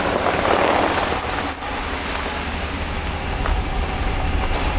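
Pickup truck towing a loaded car trailer drives slowly past on a snowy road, engine running and tyres on the road surface; the low rumble grows louder near the end as it comes close.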